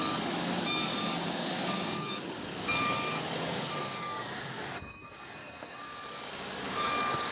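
LiuGong 848H wheel loader's reversing alarm beeping about once a second over its diesel engine running.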